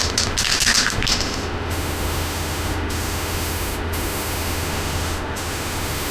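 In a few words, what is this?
spray can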